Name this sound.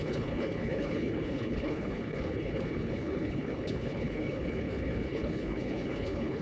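kitchen range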